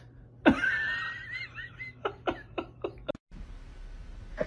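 A person laughing: a high wavering laugh about half a second in, breaking into a quick run of short laughs that cuts off abruptly.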